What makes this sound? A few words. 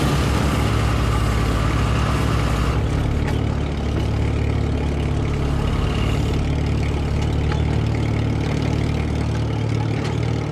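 engine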